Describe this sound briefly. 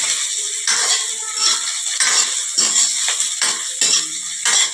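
Steel ladle scraping and clinking against a stainless steel kadai as chopped onions, ginger, garlic and green chillies sizzle in hot oil. The strokes come thick and irregular.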